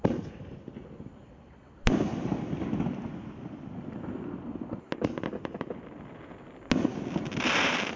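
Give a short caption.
Phantom Fireworks G-498 Neon Blaze fireworks going off.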